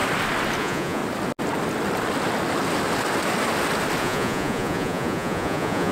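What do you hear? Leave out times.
Small ocean waves breaking over rocks and washing up a sandy beach.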